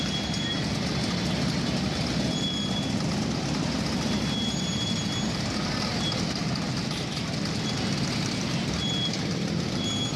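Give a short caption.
A procession of classic Vespa scooters riding past, many small two-stroke engines running together in a steady, loud, continuous mass of engine noise. Short high-pitched tones sound over it again and again.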